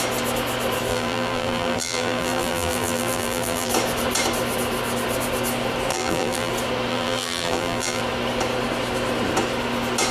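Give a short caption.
Light, irregular clicks and taps of small manicure tools working on fingernails, over a steady low hum.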